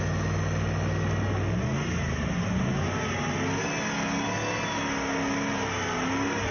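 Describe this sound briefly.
Engines of off-road trucks labouring in deep mud, held at high revs for long stretches.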